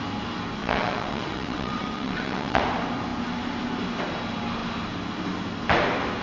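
Four dull thuds of a person dropping to and landing on a gym floor during burpees over a barbell, the second the loudest, each ringing briefly in the room.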